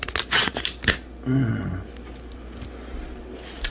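Handling noise as a phone is worked out of a tripod/selfie-stick phone clamp: a quick run of sharp clicks and scrapes in the first second or so, then one more click near the end.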